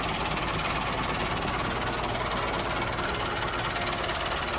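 A tractor's diesel engine running steadily with a fast, even chugging beat.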